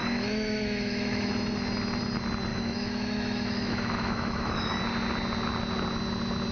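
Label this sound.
quadcopter drone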